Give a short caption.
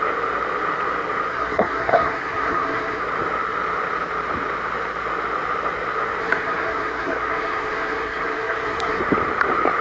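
Muffled underwater ambience picked up by a camera in a waterproof housing.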